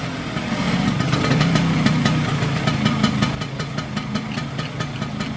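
Vintage motor scooter's small engine idling, with a fast, even ticking rhythm.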